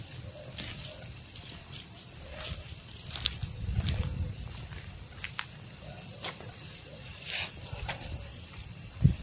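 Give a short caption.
Crickets chirping steadily, with low rumbling thumps and rustling from someone walking and handling the recording device.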